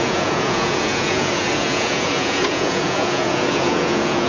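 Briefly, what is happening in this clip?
Steady, even noise of a busy street, with a faint steady hum under it.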